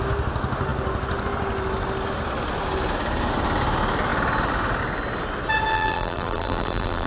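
Busy road traffic: trucks, buses, auto-rickshaws and motorcycles running past, with a vehicle horn sounding once, briefly, about five and a half seconds in.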